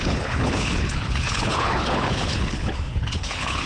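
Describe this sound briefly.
Wind buffeting a GoPro action camera's microphone as a mountain bike rides fast downhill, with its tyres crunching over a loose gravel and shale trail. The noise is loud and unbroken, fluttering irregularly with the gusts and bumps.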